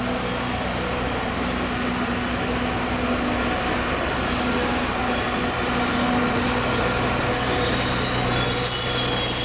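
Alishan Forest Railway DL49 diesel locomotive's engine running steadily as the locomotive rolls slowly in with its narrow-gauge train. From about seven seconds in, the wheels squeal thinly.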